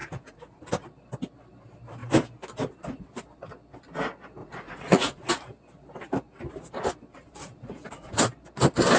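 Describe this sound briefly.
A dishwasher being pushed and shifted into its under-counter opening: irregular knocks and scrapes.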